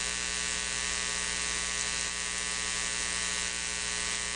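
Steady electrical buzz with hiss: a constant hum made of many evenly spaced tones.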